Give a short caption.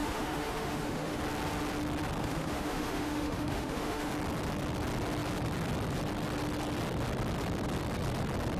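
Engine of site machinery running steadily, a constant hum under loud, even noise.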